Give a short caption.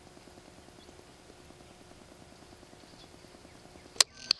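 Crossbow shot at a whitetail buck: a sharp snap of the release.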